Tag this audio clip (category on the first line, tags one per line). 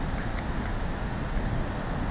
Soundscapes > Nature
soundscape
field-recording
nature
data-to-sound
Dendrophone
phenological-recording
sound-installation
weather-data
alice-holt-forest
natural-soundscape
artistic-intervention
modified-soundscape
raspberry-pi